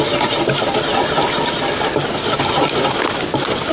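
Soft rustling of a food packet and small clicks of a spoon in a small metal pot as dry powder is poured in and stirred, with a few sharper clicks about three seconds in.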